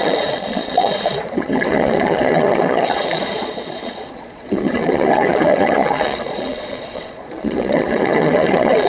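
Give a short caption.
Scuba diver breathing through a regulator underwater.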